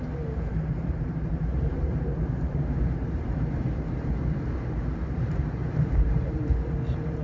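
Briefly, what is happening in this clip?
A car driving at a steady speed, heard from inside the cabin: a continuous rumble of engine and tyres on the road, with a faint hum that drifts slightly in pitch as the speed changes.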